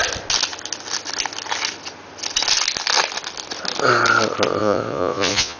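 Foil wrapper of an SP Authentic hockey card pack crinkling and tearing as it is ripped open by hand, followed by rustling as the cards are slid out.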